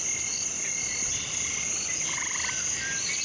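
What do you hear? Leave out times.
Night frog chorus.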